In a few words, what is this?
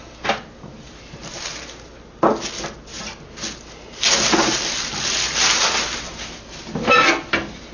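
packaging handling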